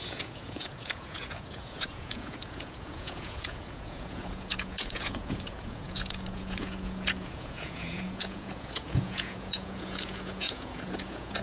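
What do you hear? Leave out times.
People eating roast chicken and rice with their hands: irregular lip smacks and chewing clicks.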